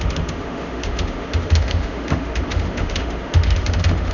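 Typing on a computer keyboard: an irregular run of key clicks, with a few heavier, duller thuds among them.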